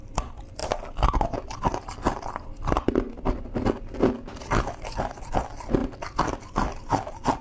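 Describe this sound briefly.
Hard ice being bitten and crunched between the teeth: a dense run of crackling crunches.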